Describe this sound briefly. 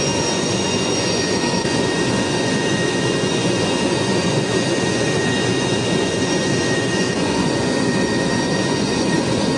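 Steady cabin noise of an HC-130's four turboprop engines in flight, heard inside the cargo hold: a loud even rumble with several high steady tones over it.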